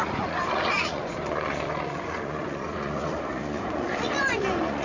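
Yak-52's nine-cylinder radial engine and propeller droning steadily as the aerobatic plane flies by overhead, with a public-address commentator's voice in the background near the start and just before the end.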